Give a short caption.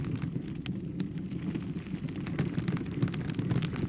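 Continuous rustling and crackling handling noise from a hand-held camera carried while walking, with scattered clicks and knocks from footsteps and the mic being jostled.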